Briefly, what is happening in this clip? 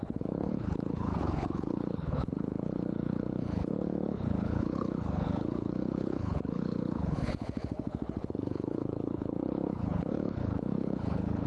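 2010 Yamaha WR250R's single-cylinder four-stroke engine running on a trail ride, its pitch rising and falling again and again as the throttle is opened and closed. Scattered clicks and knocks from the bike over the rough ground.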